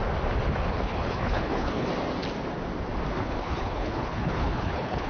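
Surf washing onto a beach, a steady noisy rush, with wind buffeting the microphone as a fluctuating low rumble.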